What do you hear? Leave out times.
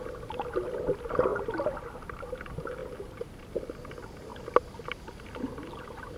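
Underwater ambience picked up through a camera's waterproof housing.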